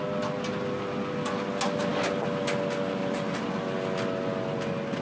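A steady mechanical hum with a few held tones, broken by irregular light clicks and taps. The sharpest click comes about two seconds in.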